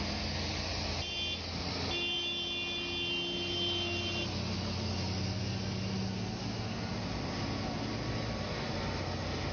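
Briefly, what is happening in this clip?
A line of tractors driving past one after another, their diesel engines running steadily with a low note that shifts as each one passes.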